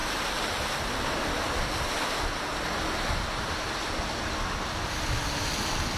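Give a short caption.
Choppy inlet surf breaking and rushing, with wind buffeting the microphone.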